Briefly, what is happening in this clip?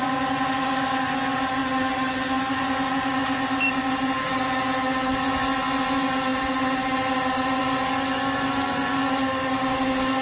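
C-Fly Faith2 Pro quadcopter drone hovering, its four motors and propellers making a steady, pitched buzzing whine.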